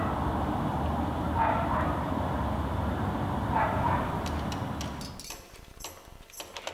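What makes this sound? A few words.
dog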